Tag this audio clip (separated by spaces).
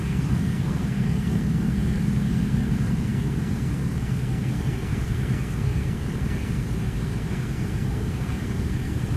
laguna ambience air-conditioning venice drone boat machinery noise field-recording birds night city